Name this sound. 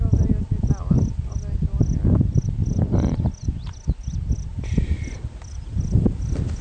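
cricket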